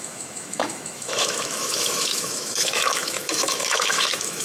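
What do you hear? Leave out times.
Metal kitchen tongs stirring yabbies through a pot of boiling, seasoned water: the liquid sloshes and bubbles, with sharp clinks of the tongs against the stainless steel pot.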